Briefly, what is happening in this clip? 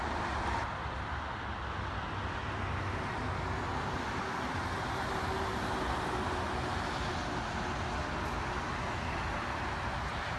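Steady highway traffic: a constant rush of tyre noise from passing cars and semi trucks.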